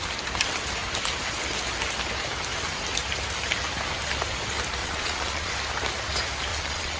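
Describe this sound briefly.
Heavy rain falling steadily: an even hiss with many scattered sharp drop ticks and a steady low rumble underneath.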